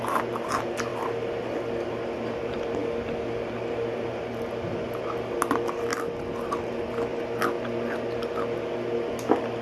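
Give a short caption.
Crunchy mixed snacks being chewed and handled in a glass container: scattered crunches and light clicks.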